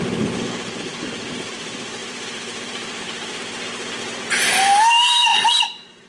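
Miniature railway steam locomotive's whistle blown once for just over a second, its pitch rising as the valve opens, with a rush of steam hiss. Beforehand there is a steady rumble of a locomotive running. The whistle and steam cut off suddenly near the end.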